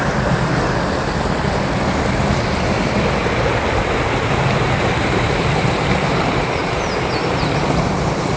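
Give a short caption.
A rocky river running over boulders and small rapids: a steady rush of water.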